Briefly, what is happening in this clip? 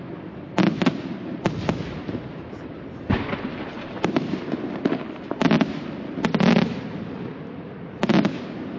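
Aerial firework shells bursting in a steady string of sharp bangs.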